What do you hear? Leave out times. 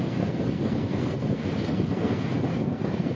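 Wind buffeting the microphone with steady road and engine rumble from riding a two-wheeler in city traffic. A faint thin high tone sounds briefly early on.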